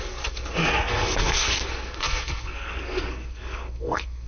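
Someone crawling and shifting about in a cramped crawlspace, with rustling and scraping on cardboard, a few sharp knocks and sniffing breaths, over a low steady hum.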